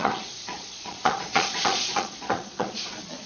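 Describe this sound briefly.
Meat cleaver chopping raw chicken on a thick wooden log chopping block.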